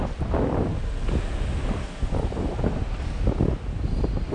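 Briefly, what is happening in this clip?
Mountain bike ridden fast over packed-dirt jumps and berms, picked up by a camera mounted on the bike: a steady low rumble of tyres and frame that swells and eases with each bump, with wind noise on the microphone.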